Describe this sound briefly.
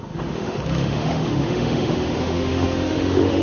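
Heavy motorbike's engine running under load on a climb, its pitch rising and falling as the rider opens and eases the throttle and changes gear.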